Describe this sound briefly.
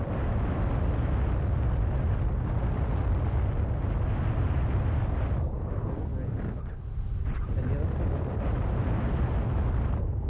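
Wind buffeting the microphone of a camera riding on a moving electric unicycle: a loud, steady low rumble of rushing air that eases briefly a few times.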